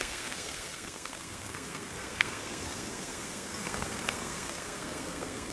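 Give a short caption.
Storm surf breaking and washing up the beach under steady rain, with some wind on the microphone.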